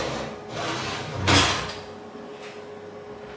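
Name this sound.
oven rack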